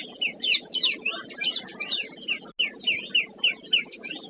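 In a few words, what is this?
chirping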